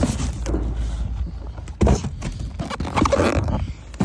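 Cardboard boxes being handled: scraping and a series of knocks as a boxed firework cake is pulled from a shipping carton and set down, with one sharp knock about two seconds in.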